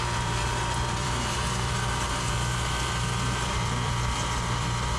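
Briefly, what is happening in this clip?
2012 Goodman 2-ton heat pump outdoor unit running steadily: a low, even hum with a faint constant higher tone above it.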